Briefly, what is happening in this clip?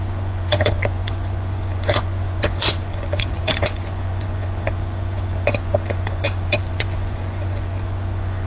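Scattered light clicks and knocks of hands handling a flexible plastic stencil, tape and a wine glass.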